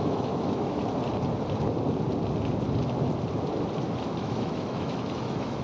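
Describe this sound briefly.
Steady heavy rain with rolling thunder from a night thunderstorm.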